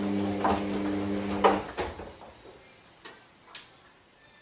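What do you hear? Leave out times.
A Hoover Dynamic Next washing machine's drum motor hums steadily as the drum tumbles the wash.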